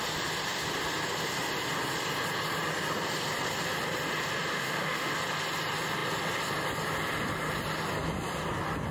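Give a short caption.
Cat 6015B hydraulic mining excavator working.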